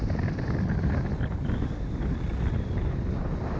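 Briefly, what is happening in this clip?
Wind buffeting the microphone of a ski helmet camera during a downhill run, over the steady hiss of skis sliding on snow.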